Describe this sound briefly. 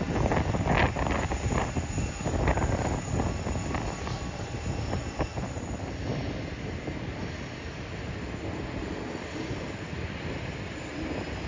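Jet airliner engines rumbling as an aircraft passes at the airport.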